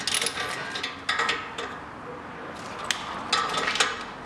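Ratchet wrench on a long socket extension working a nut loose: the pawl clicking and metal tool clinks in several short bursts.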